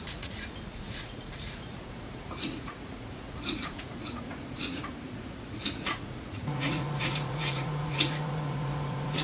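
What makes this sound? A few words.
knife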